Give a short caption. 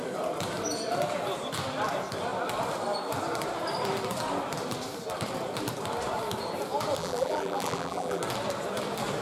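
Echoing sports-hall hubbub of many voices talking at once, with a basketball bouncing on the court floor now and then and occasional short high sneaker squeaks.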